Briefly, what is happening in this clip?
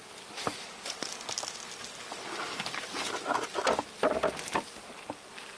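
Honeybees buzzing around open hives, with light clicks and several sharp wooden knocks as hive parts are handled.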